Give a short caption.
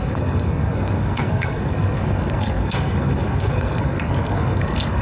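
Udon noodles boiling in a stainless-steel pot of water on a gas burner.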